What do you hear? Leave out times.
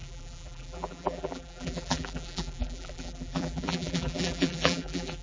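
A kitten's claws scratching and scrabbling on a quilted fabric mattress as it climbs up it.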